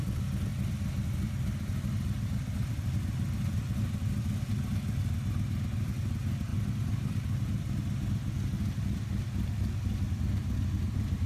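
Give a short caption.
Reproduction Shelby Cobra's engine idling steadily through its side exhaust pipes, a constant low rumble.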